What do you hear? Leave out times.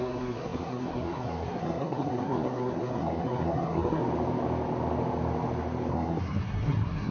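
An engine running steadily with a low pulsing hum.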